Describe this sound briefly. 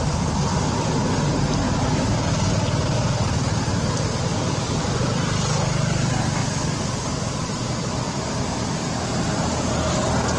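Low motor-vehicle rumble that swells and fades several times as vehicles pass, with a few faint clicks.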